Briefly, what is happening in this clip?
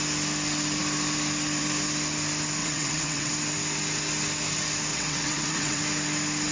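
Hammer mill grinding alfalfa hay at full run: a loud, even rushing noise over a steady low hum, with no break or change in speed.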